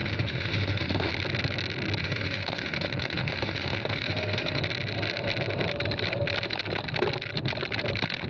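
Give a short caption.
Wind rushing over the camera microphone on a fast-moving mountain bike.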